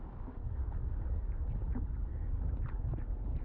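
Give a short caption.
Wind buffeting the microphone of a camera on a mountain bike in motion, mixed with the tyres and bike rattling over a wet dirt trail in many small clicks and knocks.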